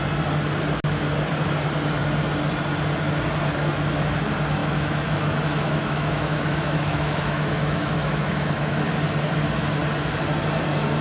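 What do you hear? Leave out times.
Radio-controlled model tipper truck and crawler dozer running.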